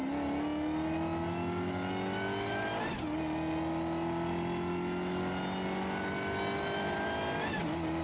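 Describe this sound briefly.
2004 Ford Mustang SVT Cobra's supercharged 4.6-litre V8 with a catless exhaust, heard from inside the cabin under way.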